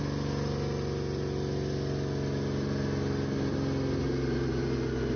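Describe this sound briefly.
Turbocharged BMW 323i engine running steadily on a chassis dynamometer.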